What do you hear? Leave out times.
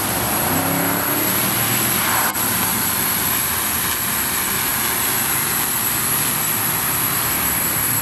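Quadcopter's electric motors and propellers buzzing in flight, the pitch drifting up and down as the motor speeds keep changing, over a steady rush of noise.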